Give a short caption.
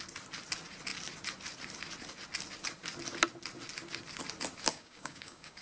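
Guinea pigs gnawing and chewing pumpkin: a quick, irregular run of small, crisp crunches and clicks.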